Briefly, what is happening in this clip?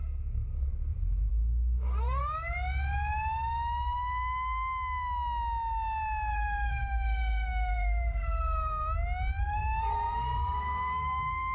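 Fire engine siren wailing.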